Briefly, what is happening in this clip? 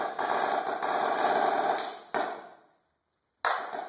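Marching snare drum solo: fast, dense rolls and rudiments played with sticks on the snare.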